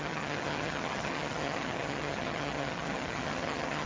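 Steady rush of turbulent water at a sluice gate as a small steel boat pushes upstream through it. The boat's engine drones underneath.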